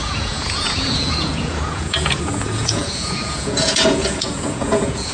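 A few light metallic clinks and taps as metal tongs and the stove's stainless grill grate are handled, the loudest about four seconds in with a short ring after it.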